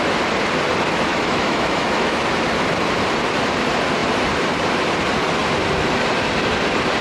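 A steady, even rushing noise with no distinct tones or knocks.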